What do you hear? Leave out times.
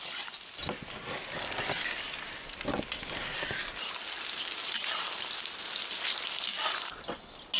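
Diced vegetables sizzling and crackling in hot oil in a cast-iron cauldron, a steady frying hiss.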